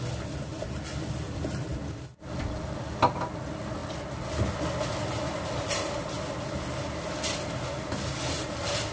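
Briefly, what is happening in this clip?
Cooking in a pan on the stove: a spoon or spatula stirring, with a light sizzle and scattered scraping strokes.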